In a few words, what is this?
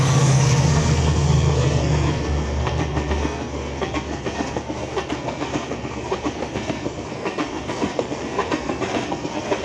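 passenger train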